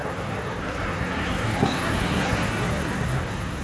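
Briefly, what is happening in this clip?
Steady low rumble of traffic, with a few light metallic ticks and one sharp click as hands work at an engine's fittings.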